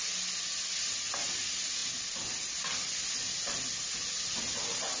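Chopped onion, pepper and garlic sizzling in oil in an aluminium pot, with a steady high hiss, stirred with a large metal spoon that gives a few light clicks against the pot.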